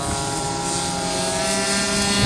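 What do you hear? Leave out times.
Hobbico NexStar RC trainer plane's engine and propeller running at high power.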